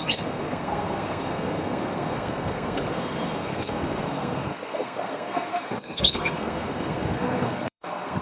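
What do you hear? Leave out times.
Mousebird calling.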